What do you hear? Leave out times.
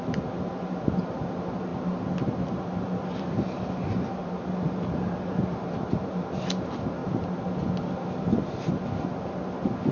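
Steady low machine hum with a faint rush of air, and a few soft clicks.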